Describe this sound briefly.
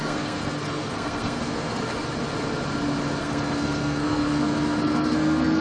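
McLaren sports car's engine heard from inside the cabin while lapping a race track. Its pitch climbs under throttle and jumps or drops sharply at gear changes.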